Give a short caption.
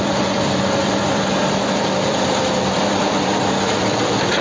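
Sany SR 150C rotary drilling rig running: steady machinery noise with a constant hum.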